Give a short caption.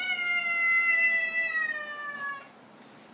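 Domestic cat meowing: one long, drawn-out meow that slowly falls in pitch.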